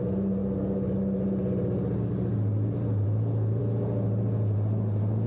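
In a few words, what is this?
car engine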